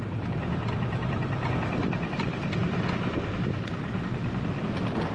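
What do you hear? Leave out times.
Steady city street traffic noise heard from a moving bicycle, with a low hum of passing vehicles and a few faint ticks.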